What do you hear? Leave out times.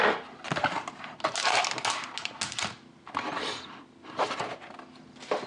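Plastic shrink wrap and a card-pack wrapper crinkling and crackling irregularly as they are peeled and torn open by hand.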